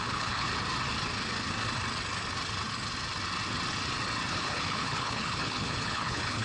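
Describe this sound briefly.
Husaberg FE570 dirt bike's single-cylinder four-stroke engine running steadily under way on a dirt trail, mixed with rushing wind noise on a helmet-mounted microphone.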